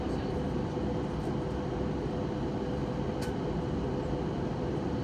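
Steady in-flight cabin noise of an Airbus A320neo: rushing air and engine hum with a constant mid-pitched tone running through it, and one faint click a little past halfway.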